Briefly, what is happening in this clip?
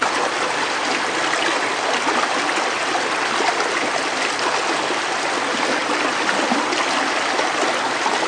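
Steady rushing of a flowing stream.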